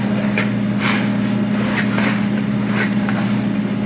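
Hands kneading churro dough on a granite countertop: soft, irregular pats and presses, about two a second, over a steady low hum.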